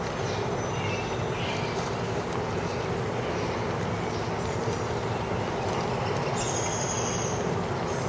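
Steady hum of a honey bee colony at work on the comb inside a Warré hive, with a short high beep right at the start.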